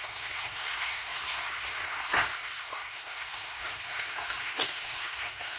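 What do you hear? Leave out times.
Pork steak frying in oil in an aluminium wok: a steady sizzle with scattered pops and crackles.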